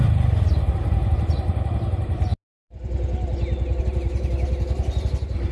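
Small motorcycle engine running on the move, with road rumble. After a brief cut it idles with a steady, rapid putter.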